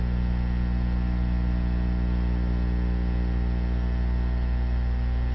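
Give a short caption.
Steady electrical mains hum, a low drone with a stack of buzzing higher tones above it and a faint hiss, unchanging throughout; no sound from the cats is heard.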